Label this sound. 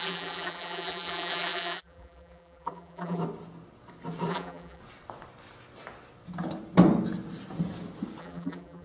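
power tool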